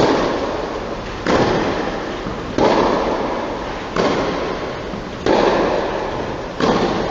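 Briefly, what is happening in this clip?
Tennis rally.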